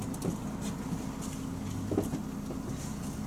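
Steady low engine hum of a Luidor-223206 minibus (Mercedes-Benz Sprinter Classic), heard inside the passenger cabin while the bus stands or creeps in traffic.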